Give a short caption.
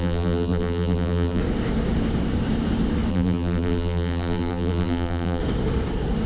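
NJ Transit commuter train running at speed, heard from inside a passenger car: a loud, steady, low rumble of wheels on rail.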